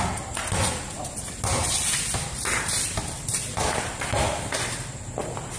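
Sounds of a pickup basketball game on a concrete court: a string of irregular sharp thuds and slaps from the ball bouncing and players' feet, thinning out toward the end.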